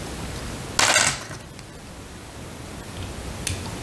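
A small metal hand tool, likely the whip-finish tool, set down on a hard surface with a sharp clack and a short clatter about a second in. A faint click follows near the end.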